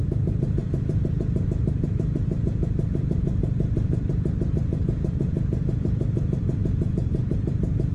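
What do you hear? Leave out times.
Vespa PX 150's single-cylinder two-stroke engine running through a DRC Victory racing exhaust with a steady, even pulsing beat.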